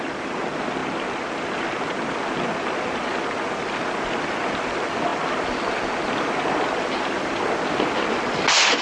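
Heavy storm rain falling, a steady even hiss that slowly swells. Nearly eight and a half seconds in, a sudden loud sharp sound cuts in, followed by short broken sounds.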